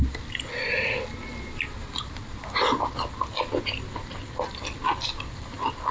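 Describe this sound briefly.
Close-miked hand-eating sounds: wet mouth clicks and chewing of curry and rice, and fingers squishing rice and curry together on a steel plate.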